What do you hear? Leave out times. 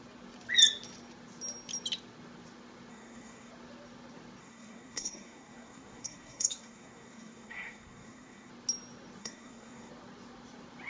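English budgie making short, scattered chirps and clicks.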